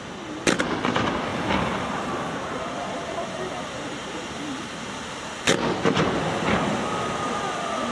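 Fireworks going off: two volleys of sharp bangs, one a little under a second in and one near six seconds, each a quick run of three or four reports. Voices talk faintly underneath.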